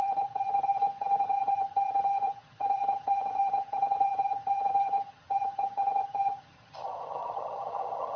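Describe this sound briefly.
Morse code CQ call sent on 40 m as a keyed sidetone of about 800 Hz from a Yaesu FT-1000MP Mark-V transceiver.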